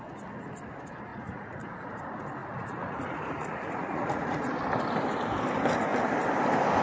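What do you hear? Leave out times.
Passing road traffic.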